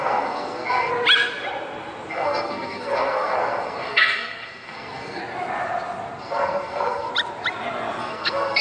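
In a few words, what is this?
dog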